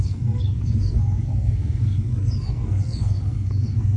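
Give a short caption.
Small birds chirping: many short, high chirps that sweep downward.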